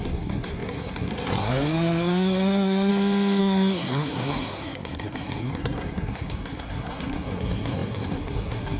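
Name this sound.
chainsaw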